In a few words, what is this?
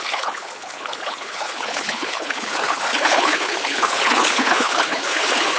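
lake waves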